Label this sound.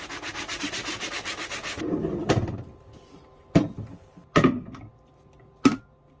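kitchen handling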